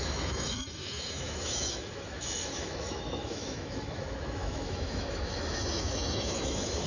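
Intermodal freight train's cars rolling past with a steady rumble of wheels on rail. A thin high wheel squeal sounds in about the first second, and the sound is loudest just before the one-second mark.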